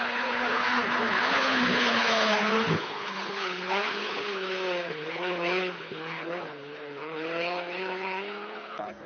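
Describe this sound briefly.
Engines of rally-prepared hatchbacks, a Renault Clio among them, revving up and down in quick rises and falls as each car threads a cone slalom.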